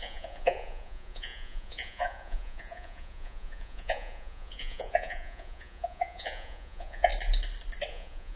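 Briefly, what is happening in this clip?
Computer mouse clicking: many short, sharp clicks in irregular quick runs.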